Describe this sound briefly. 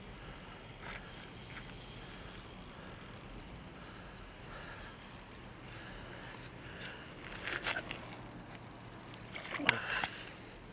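A large hooked trout splashing and thrashing at the water's surface close to the bank, over a steady low hum.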